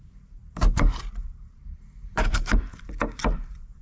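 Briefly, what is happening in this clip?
Chef's knife cutting potatoes on a wooden cutting board: scattered sharp knocks of the blade striking the board.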